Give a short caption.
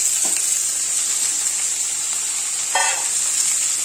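Quartered brinjals (eggplants) sizzling steadily as they fry in sesame oil in a pan.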